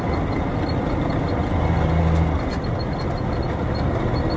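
Log truck's diesel engine and road noise heard from inside the cab while driving. A steady low engine drone swells briefly about two seconds in.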